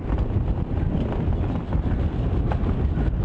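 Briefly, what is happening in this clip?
Wind buffeting the microphone of a camera mounted on a pedal car moving at racing speed, mixed with the rumble of its wheels on the tarmac track. The result is a steady, low noise.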